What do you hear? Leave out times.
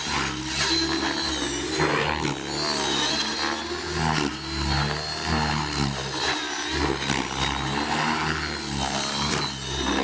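Electric RC helicopter (Align T-Rex 600E) in aerobatic flight: rotor blades and electric motor whining, the pitch rising and falling over and over as the helicopter manoeuvres.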